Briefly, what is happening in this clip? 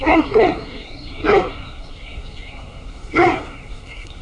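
Great Pyrenees giving deep, single guard barks at the backyard fence.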